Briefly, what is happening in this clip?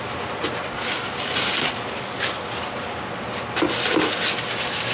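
Bubble wrap crinkling and rustling as a packed item is unwrapped by hand, with scattered sharp crackles and taps.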